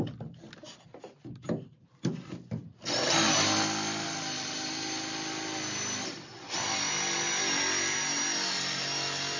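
Cordless drill with a hole saw boring through wooden framing. A few knocks come first. About three seconds in the motor starts and runs steadily under load, easing off for a moment midway before cutting on.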